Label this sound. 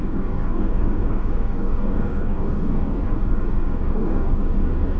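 car engine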